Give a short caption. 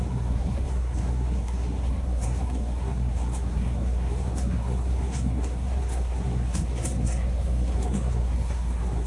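Farm utility vehicle's engine running at a steady low drone while driving, heard from the cab.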